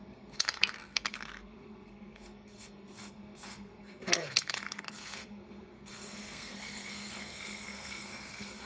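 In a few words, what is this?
spray can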